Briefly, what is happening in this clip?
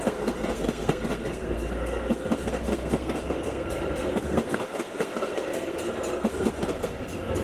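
A Metra diesel locomotive and its bilevel commuter coaches run past close by, with a heavy rumble and wheels clicking over the rail joints.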